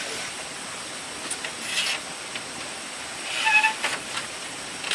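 A steady hissing noise with a few sharp knocks and clicks. The loudest, a little past the middle, carries a brief pitched note.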